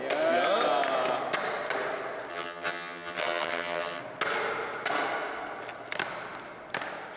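Sharp clacks of skateboard wheels setting back down on a concrete floor, about two a second, as the board is stepped along in a freestyle penguin walk, pivoting alternately on nose and tail.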